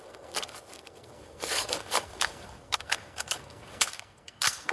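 Mid-drill magazine change on a Rock River Arms CAR A2 carbine: a string of sharp clicks and clacks as a magazine is pulled from an under-arm vest pouch's quick-pull closure and seated in the rifle, with a short rasp about one and a half seconds in.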